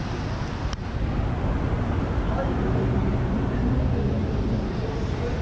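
Street traffic: a steady rumble of cars passing on a busy city boulevard, with faint voices mixed in from about one and a half seconds in.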